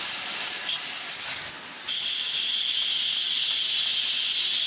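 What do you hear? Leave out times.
500 W fiber laser cutting head cutting 1 mm titanium plate: loud, steady hiss of assist gas from the nozzle, cutting off briefly and starting again many times between cuts.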